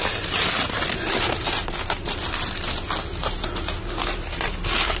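Aluminium foil crinkling faintly as gloved hands unwrap a foil-baked sweet potato, with irregular small crackles throughout.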